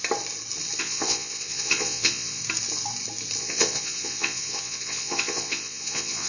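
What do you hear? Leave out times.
Sliced onion and shallots sizzling in hot oil in a pan while they are stirred, with frequent short scrapes and clicks of the utensil against the pan over a steady frying hiss.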